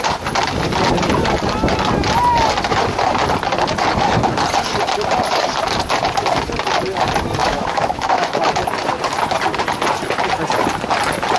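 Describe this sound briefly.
Hooves of a group of Camargue horses clattering fast and densely on an asphalt road, with the voices of a crowd mixed in.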